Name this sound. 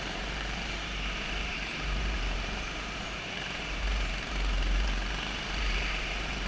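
go-kart engine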